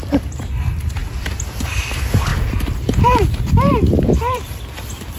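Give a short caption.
Low rumble of wind on the microphone in falling snow, with faint footsteps on snow.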